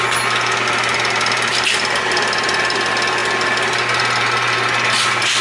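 A 36-volt golf cart DC motor, jumpered to a single field winding and run off a 12-volt jump box, humming steadily as it turns the motorcycle's shaft drive, with a dense rattle under the hum. Two sharp clicks come about one and a half seconds in and near the end.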